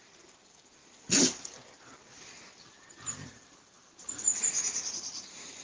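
Greyhound rolling on its back in grass, giving one loud, sharp snort about a second in and a smaller one a couple of seconds later. Near the end comes a quick run of rapid scuffling pulses as it wriggles.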